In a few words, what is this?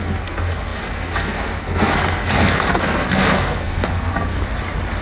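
cardboard box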